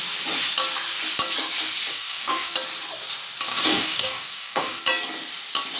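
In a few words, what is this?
frying pan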